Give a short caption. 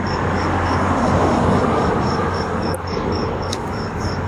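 Street traffic noise.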